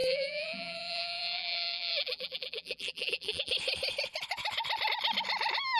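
A very high-pitched vocal squeal, held for about two seconds, breaks into a fast string of short high yelps that climb in pitch, like a shrill giggle.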